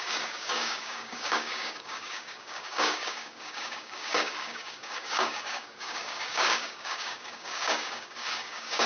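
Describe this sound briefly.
Toilet paper being pulled off the roll and torn by hand.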